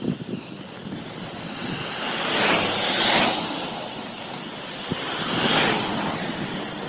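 Road traffic: two cars pass close by in turn, their tyre and engine noise swelling and fading, the first loudest about three seconds in, the second about five and a half seconds in.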